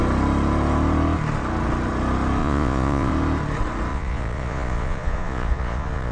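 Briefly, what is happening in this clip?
Royal Enfield Classic 350's single-cylinder engine thumping steadily as the motorcycle is ridden.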